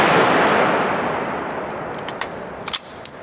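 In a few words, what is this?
rifle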